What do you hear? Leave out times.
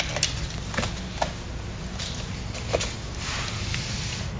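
A dog eating dry kibble from a ceramic bowl: irregular crunching, with kibble clicking against the bowl.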